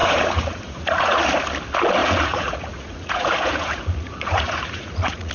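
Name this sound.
wading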